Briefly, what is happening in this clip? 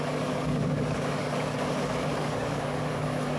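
Rice combine harvester running under load while cutting and threshing rice.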